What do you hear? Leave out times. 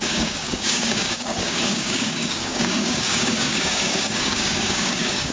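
Dog sled moving fast over rough glacier snow: a steady loud scraping and rattling of the runners and the unsprung sled frame jolting over the uneven surface.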